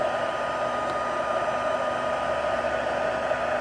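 Stampin' Up! heat embossing tool running steadily, blowing hot air with a faint whine while it melts white embossing powder on cardstock.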